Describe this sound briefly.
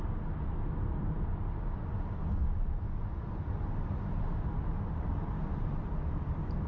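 Cabin noise inside a Volkswagen ID. Buzz Cargo electric van driving and picking up speed from about 45 to 75 km/h: a steady low road and tyre rumble, with no engine note.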